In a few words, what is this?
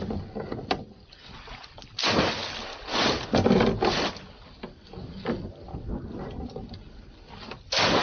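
water splash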